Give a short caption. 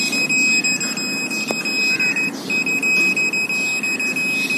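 Satlink WS-6933 satellite finder meter sounding its steady high-pitched beep tone while the dish is aimed, the tone that tells a satellite signal is being received.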